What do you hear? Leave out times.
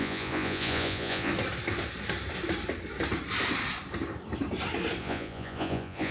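Freight train cars, covered hoppers and tank cars, rolling past close by: steel wheels rumbling on the rails with a steady hiss and a stream of clicks and knocks from the wheels and couplers.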